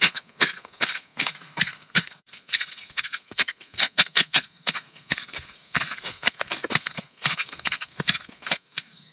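Quick, irregular crunching knocks on dry soil and leaf litter, a few each second. A steady high buzz joins about two seconds in.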